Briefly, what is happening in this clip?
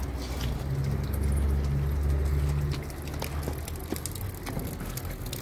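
Light, irregular patter of rain and drips on surfaces.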